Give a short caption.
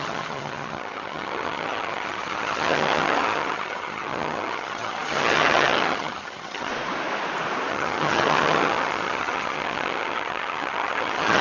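Small waves washing onto a sandy beach.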